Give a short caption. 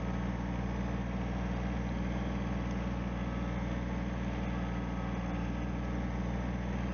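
Kubota tractor's diesel engine running steadily under load as its front blade pushes deep snow.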